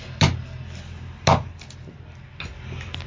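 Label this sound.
knocks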